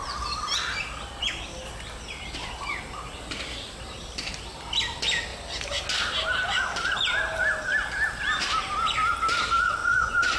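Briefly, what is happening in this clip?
Birds calling and singing in the open: short chirps and twitters throughout.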